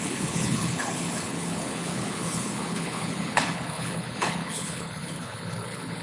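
Construction-site machinery running steadily with a low engine hum, and two sharp knocks about three and a half and four and a half seconds in.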